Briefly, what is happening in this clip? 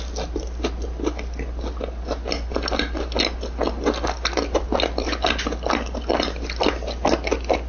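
Close-miked biting and chewing of a cookies-and-cream roll cake, with many small crunches from the crisp Oreo cookie pieces in the cream.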